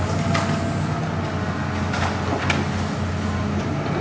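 Hitachi demolition excavator's diesel engine running steadily while it tears down a burned building's wall, with a few sharp cracks and knocks of breaking debris, about half a second in and twice past the middle.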